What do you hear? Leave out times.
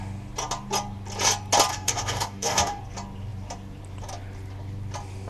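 Small metal parts clicking and scraping as a hook and nut are fitted to a bolt on a Weber kettle grill's enamelled steel lid.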